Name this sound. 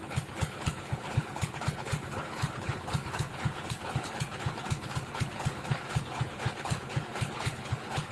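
engine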